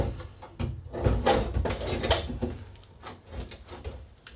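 Irregular clunks, knocks and scraping of sheet metal being shifted against metal: a replacement heater channel on a 1974 VW Super Beetle being worked into place for a test fit, where the floor pan catches at the front.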